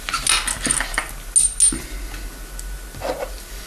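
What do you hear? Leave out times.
Fratelli Facchinetti half euro cylinder lock being taken apart by hand: scattered small metallic clicks, clinks and rattles of its parts, with a few louder clacks spread through.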